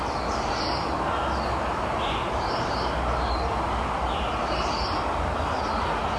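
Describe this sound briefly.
Outdoor ambience: birds chirping again and again in short high calls over a steady hiss and low rumble.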